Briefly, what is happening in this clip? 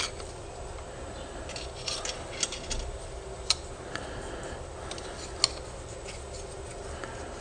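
Small metallic clicks, ticks and scrapes of piston rings being worked off a piston by hand.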